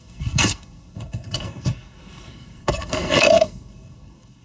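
Metal costume jewelry clinking and rattling against other pieces in a wooden box as pieces are handled, in a few short bursts with the loudest jangle about three seconds in.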